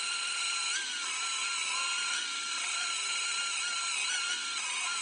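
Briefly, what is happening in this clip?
Mini metal lathe running steadily, a motor whine with a steady high tone, while a carbide insert tool turns a steel disc.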